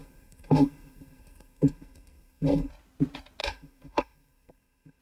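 A few short clicks and knocks at irregular intervals, over a faint steady hum, with near silence near the end.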